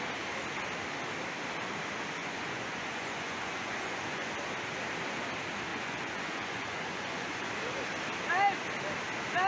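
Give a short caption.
Muddy floodwater of a swollen river rushing steadily.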